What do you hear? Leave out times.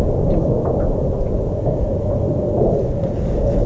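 Wind buffeting the camera microphone: a loud, steady low rumble.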